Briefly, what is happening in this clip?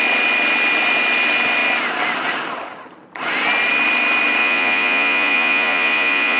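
An AEX electric food chopper runs with a steady high whine, grinding cooked meat korma and lentils into a haleem paste.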